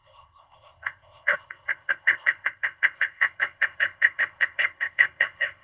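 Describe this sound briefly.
Female chukar partridge calling.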